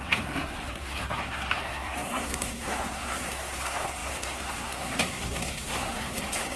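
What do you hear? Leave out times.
Truck-mounted concrete mixer pump running steadily while pumping concrete.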